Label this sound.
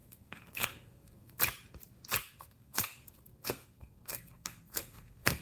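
slime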